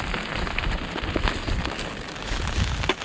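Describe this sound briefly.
Rain pattering on a surface: a steady hiss with many scattered drop ticks.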